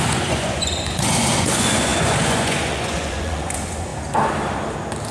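A volleyball is struck hard about a second in, the smack echoing through a large gym hall, followed by a couple of softer knocks of the ball.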